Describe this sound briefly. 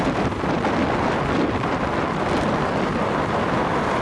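Steady wind rushing over the microphone of a camera on a moving road bike.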